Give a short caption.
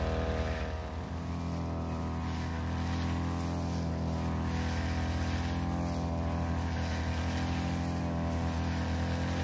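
Backpack brush cutter's small engine running at high speed while cutting tall cogon grass.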